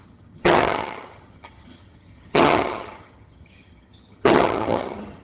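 A run of loud, sharp bangs, three evenly spaced about two seconds apart, each ringing out for about a second afterwards.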